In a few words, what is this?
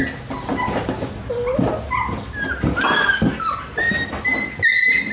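puppy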